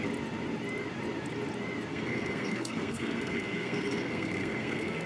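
Stepper motors of a Rostock delta 3D printer whining steadily as the print head moves fast, the high whine wavering in pitch with the head's moves. A brief click about three seconds in.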